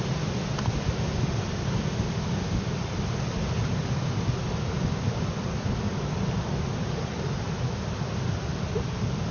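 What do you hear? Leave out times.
Steady wind noise on the microphone.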